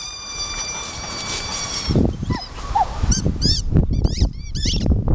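Dog whining excitedly: one long, high-pitched whine held for about two seconds, then a quick run of short yelping whines a little later. Rustling and thumps sit underneath from about halfway through.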